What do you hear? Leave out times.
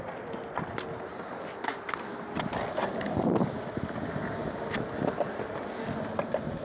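Skateboard wheels rolling on concrete, with scattered sharp clacks and knocks of the board.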